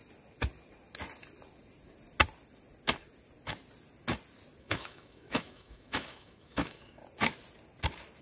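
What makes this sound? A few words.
hoe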